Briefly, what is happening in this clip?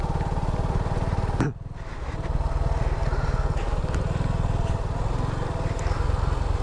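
Suzuki V-Strom SX 250's single-cylinder engine running as the motorcycle is ridden on a rough off-road track.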